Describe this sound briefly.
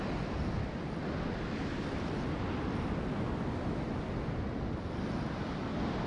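Ocean surf breaking and foam washing in over the sand, with wind on the microphone: a steady rushing noise.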